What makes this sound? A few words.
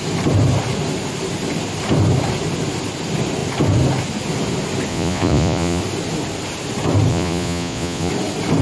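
stamping press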